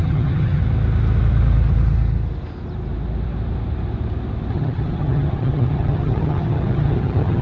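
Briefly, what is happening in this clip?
Subaru WRX STI engine and road noise heard inside the cabin, a steady low rumble growing slightly louder.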